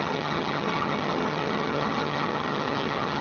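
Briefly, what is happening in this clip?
Borewell drilling rig running steadily while drilling: the loud, even noise of the rig's engine and compressor.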